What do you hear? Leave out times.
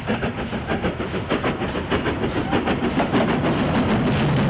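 LNER B12 4-6-0 No. 8572 steam locomotive working a passenger train past, with rhythmic exhaust beats and the wheels clicking over the rail joints.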